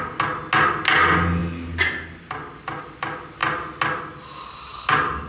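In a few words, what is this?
percussion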